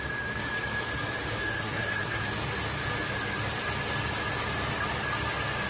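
1966 Chevy Impala's V8 engine idling steadily, with a thin, steady high whine over the low rumble. The newly fitted alternator is charging.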